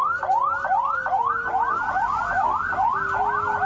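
Police car siren on a fast yelp: a loud tone sweeping up and dropping back about three times a second, over and over.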